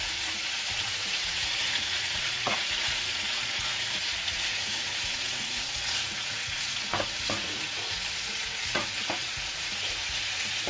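Pieces of beef frying in a pan with a steady sizzle, stirred with metal tongs that click against the pan a handful of times.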